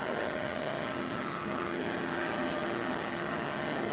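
A steady hum made of several constant tones over a faint noisy background, unchanging throughout.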